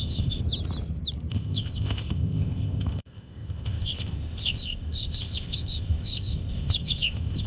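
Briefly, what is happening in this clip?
A group of chicks peeping: clusters of rapid, high, short cheeps over a steady low hum.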